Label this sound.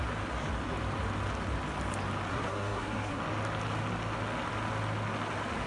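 ice resurfacer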